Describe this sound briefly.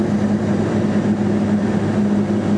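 Steady drone of a Cessna Silver Eagle's Rolls-Royce 250 turboprop engine heard inside the pressurized cabin.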